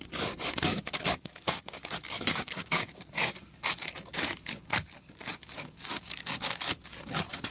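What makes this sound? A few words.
ice scraper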